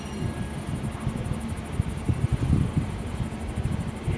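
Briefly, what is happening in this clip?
Gondola lift running.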